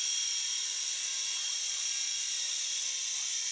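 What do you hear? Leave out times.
Toy remote-control helicopter in flight, its small electric motors and rotors giving a steady high-pitched whine whose pitch wavers slightly as it is steered.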